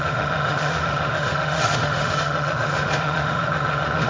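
A steady low machine hum with a thin, constant high whine over it, and a few faint light taps or rustles as the airbrush hose is handled.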